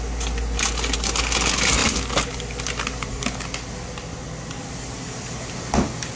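Plastic bag of apples crinkling and rustling as it is pulled out of a refrigerator, over a steady low hum. The fridge door shuts with a single thud about five and a half seconds in.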